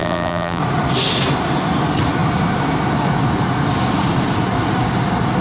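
Tokyo Metro Ginza Line 1000 series subway train standing at a platform with a steady low hum. A short beep sounds at the start, a brief hiss of air follows about a second in, and a single click comes shortly after.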